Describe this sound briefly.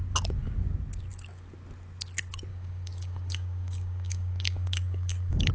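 Close-miked wet mouth sounds: a string of sharp wet clicks from the lips and tongue.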